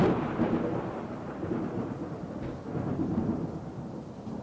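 Thunder rumbling and fading away over a few seconds after a loud clap, with heavy rain falling on wet pavement.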